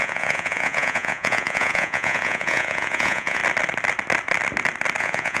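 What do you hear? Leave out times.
Heavy Metal firework fountain burning on the ground.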